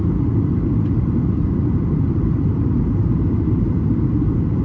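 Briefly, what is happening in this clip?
Steady low roar inside the cabin of a Boeing 737-800 descending on approach: its CFM56-7B jet engines and the rush of air over the fuselage.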